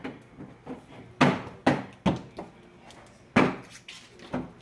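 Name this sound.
bumper cover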